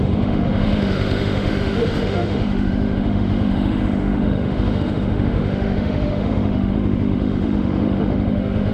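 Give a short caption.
Stihl top-handle chainsaw running and cutting into a poplar trunk. Its engine note holds steady.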